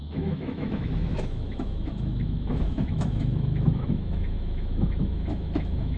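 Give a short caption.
Iveco Daily minibus's 3.0-litre four-cylinder turbodiesel running under load, heard from inside the cabin.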